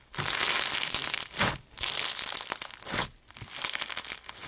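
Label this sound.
slime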